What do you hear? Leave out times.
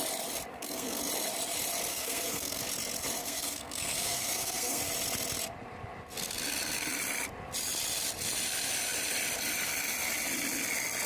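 Wood lathe spinning a bowl blank of sonokeling and petai jawa wood while a hand-held turning chisel cuts its outside, giving a continuous scraping hiss over the lathe's steady hum. The hiss breaks off briefly a few times as the tool lifts off the wood.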